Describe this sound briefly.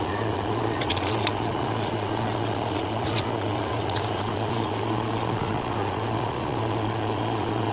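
A steady low hum over a hiss of background noise.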